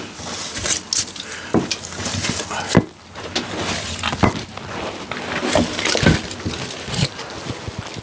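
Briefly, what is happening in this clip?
Split firewood logs clunking and clattering as they are set one by one onto a woodpile.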